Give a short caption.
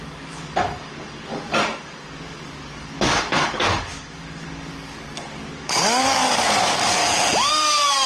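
A few clicks and knocks of parts being handled.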